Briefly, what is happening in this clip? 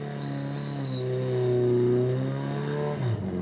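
Portable fire-pump engine running steadily.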